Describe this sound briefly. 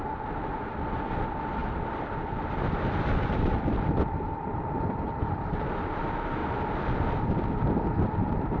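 Wind buffeting the microphone over the road noise of a moving vehicle, with a steady whine held through it.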